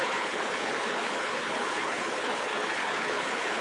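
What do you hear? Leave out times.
Steady, even hiss of background noise, unchanging throughout; no stag roar or other animal call stands out.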